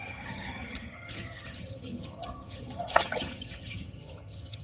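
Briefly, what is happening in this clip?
A knife blade scraping scales off small sprat fish, a quick run of short scratchy clicks.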